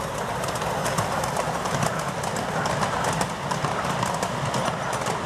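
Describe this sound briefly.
A 7¼-inch gauge miniature steam locomotive running with its train, growing louder as it approaches.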